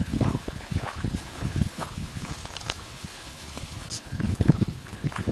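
Footsteps of a person walking on a dirt road, a steady run of soft crunching steps.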